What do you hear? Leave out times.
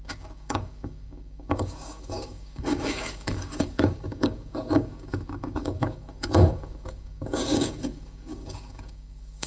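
Plastic LEGO bricks being handled and pressed together: a string of sharp clicks and light rattling.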